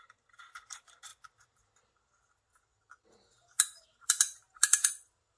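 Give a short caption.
Small parts of an old fishing reel clicking and ticking as they are handled.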